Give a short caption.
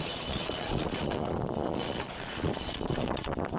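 Wind rushing and buffeting across the microphone over choppy water.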